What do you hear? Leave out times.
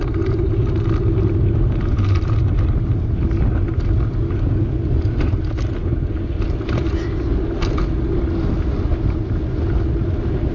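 Bicycle rolling along a tarmac road, heard through a bike-mounted camera.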